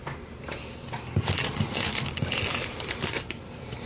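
Foil Pokémon booster pack wrapper crinkling and trading cards being handled, a scatter of short rustles and clicks, thickest in the middle.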